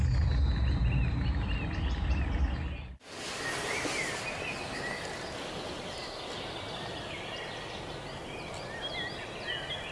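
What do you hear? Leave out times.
Songbirds chirping and trilling against a steady outdoor background hiss.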